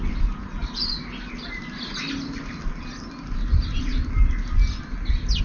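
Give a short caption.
Small garden birds chirping and calling in many short, high notes.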